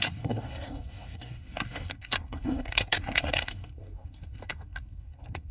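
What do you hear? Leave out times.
Clear plastic packaging bag crinkling and rustling in irregular bursts of crackles as a foam squishy toy is handled and taken out of it, over a steady low hum.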